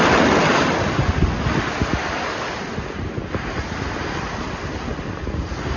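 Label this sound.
wind and water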